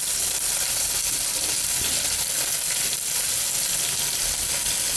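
Chopped onions sizzling steadily as they go into hot oil with cumin seeds and chillies in a frying pan.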